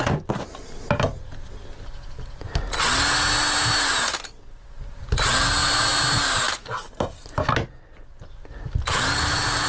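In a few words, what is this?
cordless drill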